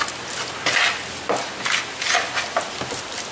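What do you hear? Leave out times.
A hand squishing and kneading sticky minced Spanish mackerel paste in a plastic bowl, working in the seasoning: faint, irregular soft squelches.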